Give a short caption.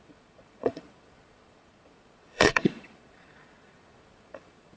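Two rifle shots.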